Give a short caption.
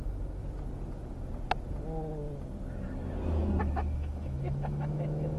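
Steady engine and road noise heard inside a moving car, with a few sharp clicks.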